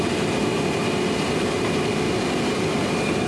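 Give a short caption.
Steady machine noise: a continuous hum with a couple of held whining tones, unchanging throughout.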